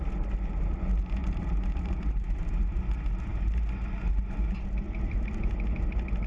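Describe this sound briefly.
Wind rushing hard over a handlebar-mounted camera's microphone during a fast mountain-bike descent, a loud steady rumble. Under it runs the hum of all-terrain tyres, pumped to over 3 bar, rolling on asphalt.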